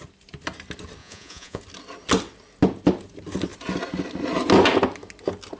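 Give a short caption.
Plastic housing and metal gear case of a Milwaukee M18 FID2 impact driver being handled and fitted together during reassembly: scattered clicks and knocks.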